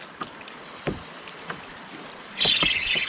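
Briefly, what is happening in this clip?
Handling sounds on a kayak: scattered light knocks and ticks.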